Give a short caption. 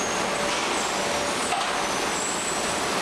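Steady machine din of a large factory hall full of injection-moulding machines with gantry take-out robots: an even, loud hiss with faint steady hums underneath.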